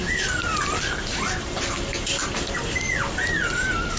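Six-week-old Yorkipoo puppy whimpering: a string of thin, high, wavering whines, four or five in all, the longest lasting about a second near the start.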